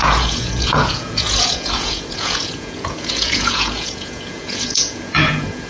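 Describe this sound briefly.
Water splashing in a kitchen sink as dishes are washed.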